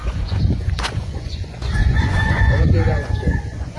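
A rooster crowing once: one long held call starting about two seconds in, over a steady low rumble.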